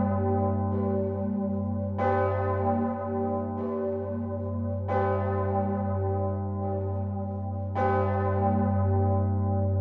Anhée, Belgique - Maredsous big bell
The Maredsous abbey big bell, recorded inside the tower, on the Assumption of Mary day. The bells weight 8 tons and it's exceptionally ringed on this day. It was a loud beautiful sound.
A very big thanks to the broether Eric de Borchgrave, who welcomed us.